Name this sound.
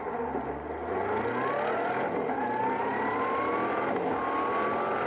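motorcycle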